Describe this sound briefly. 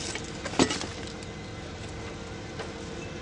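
Metal clinks and scraping as a long metal bar prods and pries at burnt debris in a fire-gutted car engine bay.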